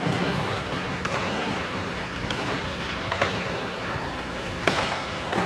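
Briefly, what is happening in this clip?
Ice hockey rink during a warm-up: a steady hiss of skating and hall noise, broken by a few sharp cracks of pucks struck off sticks and boards.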